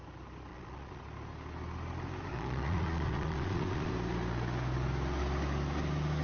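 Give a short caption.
Isuzu 6WF1 inline-six diesel engine on a test stand, idling.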